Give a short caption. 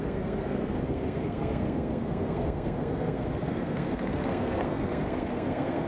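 Short-track stock car engine running hard at racing speed, its pitch rising and falling slowly, under a steady rush of noise.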